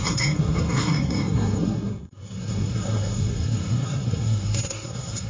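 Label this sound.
metal rod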